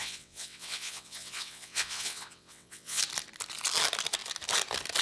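Foil wrapper of a Donruss Optic basketball card pack crinkling and tearing as it is pulled open by hand, with the crackling getting louder in the second half.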